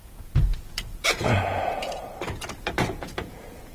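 Sheet-metal blower assembly of an air handler being handled: a heavy thump about half a second in, then a second or so of scraping and a run of sharp metal knocks and clicks.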